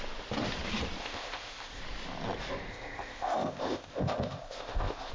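A backpack being packed and closed up by hand: nylon fabric rustling, a zipper being pulled and gear shifting against the pack in a series of irregular scrapes.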